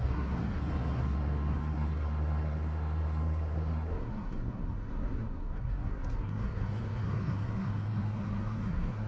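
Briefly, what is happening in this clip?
A vehicle driving along a road, heard from inside the cab: a steady engine hum over tyre and road noise. The engine's note changes pitch a few times.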